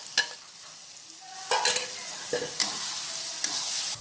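A metal spatula scraping and knocking against a kadhai while a coarse chickpea paste is stirred into masala frying in oil, with sizzling. Two sharp knocks come near the start; from about halfway the scraping and sizzling grow louder, then stop abruptly just before the end.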